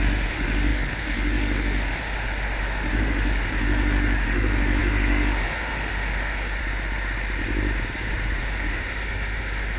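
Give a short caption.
Yamaha R6 inline-four engine running steadily as the bike rolls.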